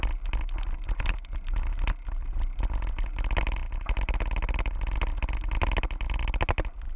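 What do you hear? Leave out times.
Wind rushing steadily over the microphone while a mountain bike rolls down a gravel dirt road. The tyres crunch over the gravel and there are irregular knocks and rattles from bumps in the track.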